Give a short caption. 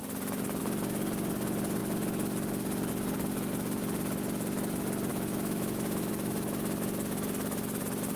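Helicopter in flight, heard from inside the cabin.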